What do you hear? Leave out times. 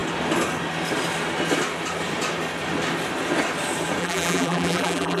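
Freight train's covered hopper cars and tank car rolling past close by: steel wheels on the rails making a steady rumble, with clacks over the rail joints.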